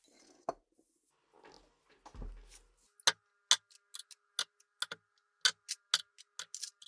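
Rusty metal parts handled on a workbench, with a light clink and then a heavier thud, followed by a quick, irregular run of sharp clinks as small rusty steel parts are dropped into a stainless steel tray of water, the tray ringing faintly after the strikes.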